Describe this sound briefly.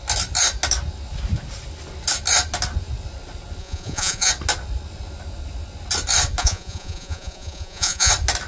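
Wood-Mizer BMS250 bandsaw blade sharpener working through a blade tooth by tooth.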